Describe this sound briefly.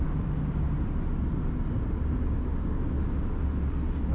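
BMW M2 CS Racing's twin-turbo straight-six running under way, heard from inside the stripped race-car cabin along with heavy road and tyre rumble.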